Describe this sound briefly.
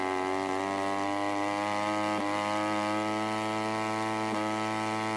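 Yeager Sachs 3.7 (61cc) two-stroke engine, a converted Sachs Dolmar chainsaw engine, running with its propeller at high throttle.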